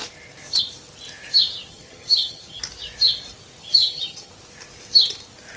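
A small bird calling over and over, one short high chirp about every three-quarters of a second, with a single faint click just after the start.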